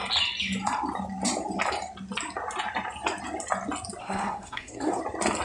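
Thick barley-and-milk porridge simmering in a kadhai while a spatula stirs it: faint, irregular wet plops and soft clicks from the bubbling mix and the spatula against the pan.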